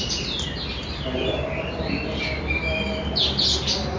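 Small birds chirping: many short, high chirps and quick pitch glides, some in rapid little clusters, over a faint low hum. A short click at the very start.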